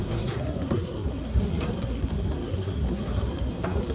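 Room background noise: a low, steady rumble with a few faint, scattered clicks.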